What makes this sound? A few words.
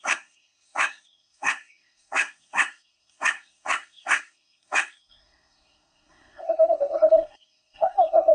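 meerkat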